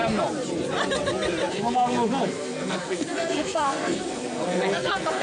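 Several children and adults chattering at once, their voices overlapping, with no single speaker standing out.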